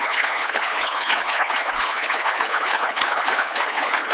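A large audience applauding steadily, many hands clapping at once in a standing ovation at the end of a speech.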